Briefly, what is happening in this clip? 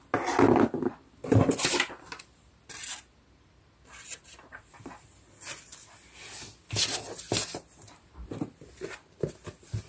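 Craft paper and card being handled, with scattered rustles, scrapes and taps.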